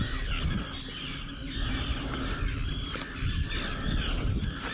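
A chorus of many birds calling at once, short overlapping calls one after another, over a low rumble and a few soft knocks.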